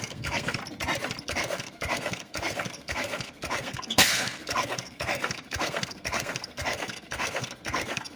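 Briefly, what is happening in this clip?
Clutterbuck 6.5 hp oil engine running unloaded, its flywheels turning with a steady, rapid mechanical clatter.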